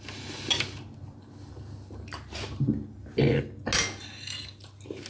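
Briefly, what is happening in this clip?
Cutlery clinking and scraping against a plate during a meal, with chewing between the strokes; scattered short, sharp clinks.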